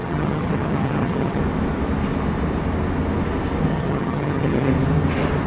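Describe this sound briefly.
Meeting-room background: a steady low hum.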